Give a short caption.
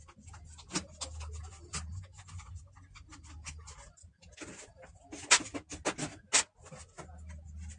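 Screwdriver working screws out of a circular saw's plastic motor housing, with irregular clicks, scrapes and knocks of the plastic parts being handled.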